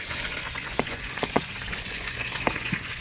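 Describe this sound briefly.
Steady hiss of garden-hose water running into a barrel around an outboard's lower leg.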